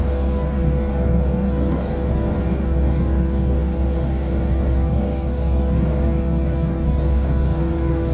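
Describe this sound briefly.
Mini excavator's diesel engine running steadily at working throttle, a constant even drone with a steady pitched hum that holds without change.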